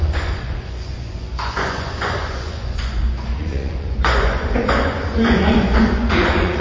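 Table tennis ball clicking off paddles and the table during a rally: a string of sharp, irregular taps.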